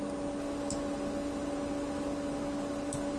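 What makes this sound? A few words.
computer mouse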